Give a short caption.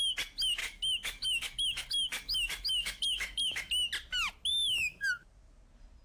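Giant cowbird calling.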